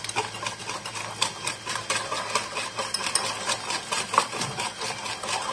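Wire balloon whisk beating cream in a bowl, its wires ticking rapidly and unevenly against the bowl's sides.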